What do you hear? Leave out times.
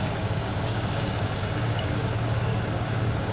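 Chana dal masala vadai frying in hot oil in a kadai: a steady sizzle and bubbling over a medium-low flame, with a low steady hum underneath.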